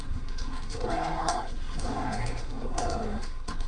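Scattered light clicks of a computer keyboard as an online randomizer is run, with a man's short spoken exclamations in the middle.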